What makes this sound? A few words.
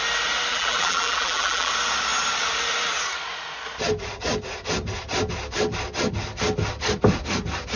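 saw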